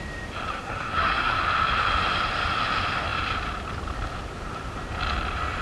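Paraglider's variometer sounding a rapid high-pitched beeping tone, coming in about half a second in, loudest for a couple of seconds, fading, then sounding again about five seconds in. Low wind rumble on the microphone runs underneath.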